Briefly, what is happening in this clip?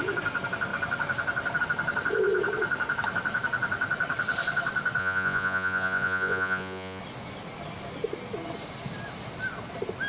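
Outdoor chorus of calling animals.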